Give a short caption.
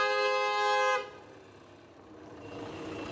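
Original Hyundai Creta disc-type horns fitted to a Tata Nexon, sounding as a two-tone pair. There are two short honks.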